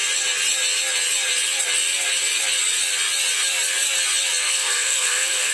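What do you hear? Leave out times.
Handheld electric angle grinder running steadily, its abrasive disc grinding the steel edge of a kukri blade, a continuous loud grinding hiss over the motor's whine.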